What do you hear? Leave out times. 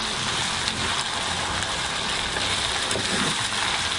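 Minced pork and chopped vegetables sizzling in a frying pan with a steady crackle as grated tomato is poured in and stirred through with a wooden spatula.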